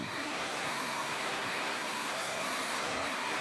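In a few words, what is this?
vacuum cleaner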